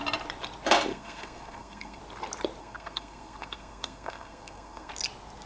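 Close-miked chewing of soft sweets, with small wet mouth clicks and smacks scattered through, and a brief louder noise about half a second in.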